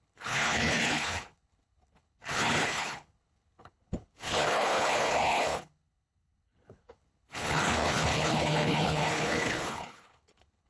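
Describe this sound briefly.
Makita cordless hammer drill with a chisel bit hammering into clay and soft rock in short runs.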